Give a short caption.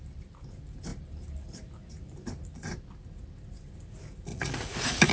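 Tabby cat licking yogurt from a small cup: a run of soft, irregular wet tongue clicks and smacks.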